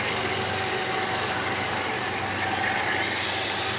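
Amtrak passenger train's stainless-steel cars rolling past and away on the rails, a steady rumble of wheels on track. About three seconds in, a high, thin squeal from the wheels on the rails sets in.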